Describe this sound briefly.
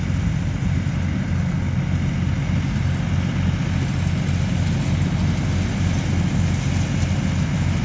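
Diesel tractor running steadily under load, driving a straw reaper (tudi machine) that chops wheat stubble and blows the straw into a trailer. A low, even engine pulse sits under a steady rushing hiss from the machine.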